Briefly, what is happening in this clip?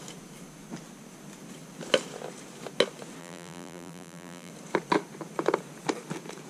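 Scattered sharp clicks and knocks of the prop's twist-lock support poles being handled and fitted together.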